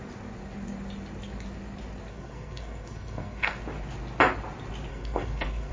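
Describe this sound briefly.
Kitchen handling sounds: a few sharp clinks of a metal pot lid and cookware being set down and handled.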